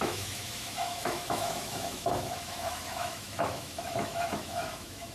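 Minced garlic sizzling in a little hot oil in a frying pan while a utensil stirs it, tapping and scraping against the pan several times. A faint steady tone runs underneath from about half a second in.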